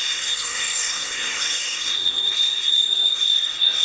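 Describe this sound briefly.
Intermodal freight train of trailers on flatcars rolling past, its steel wheels squealing against the rails with a rumble of the cars beneath.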